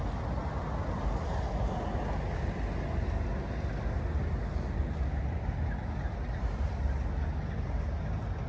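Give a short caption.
Steady outdoor noise: a low, unsteady wind rumble on the microphone over a haze of road traffic, with no distinct events.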